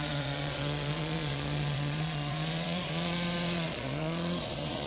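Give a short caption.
Two-stroke chainsaws cutting through thick logs, engines running at high revs, their pitch sagging and recovering as the chain bites into the wood.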